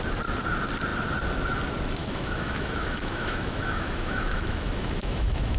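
Long log fire of white ash logs burning, with light scattered crackles and small pops and one sharper pop about four and a half seconds in.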